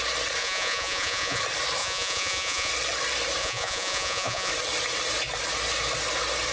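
Pork pieces sizzling as they fry in hot oil in a metal pot. A metal spoon stirs through them, scraping and knocking against the pot now and then.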